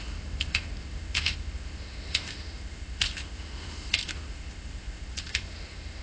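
Sharp clicks of a computer mouse, scattered irregularly and several coming in quick pairs as a button is pressed and released, over a faint steady low hum.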